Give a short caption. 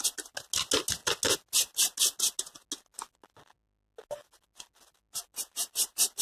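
A small sponge rubbed quickly back and forth, dabbing red paint onto a fringed EVA foam strip on paper.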